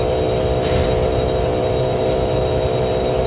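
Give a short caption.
Lighthouse Handheld 3016 particle counter's internal air pump running steadily through a one-minute count, a low hum with a faint high whine above it.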